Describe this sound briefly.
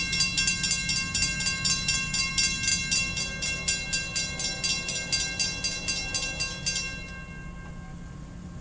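Railroad grade-crossing warning bell ringing in rapid, evenly repeated strikes, signalling an approaching train as the crossing lights flash and the gates lower.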